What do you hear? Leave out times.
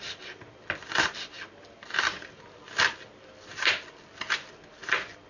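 Kitchen knife chopping a shallot on a wooden cutting board.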